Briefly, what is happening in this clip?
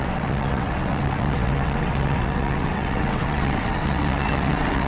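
Diesel engine of heavy construction machinery running steadily.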